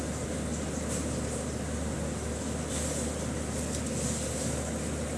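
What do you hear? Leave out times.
Steady low hum with a constant background hiss.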